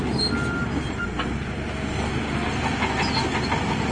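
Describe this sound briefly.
Heavy construction machinery running with its diesel engines, while a reversing alarm beeps at a steady pitch in stretches.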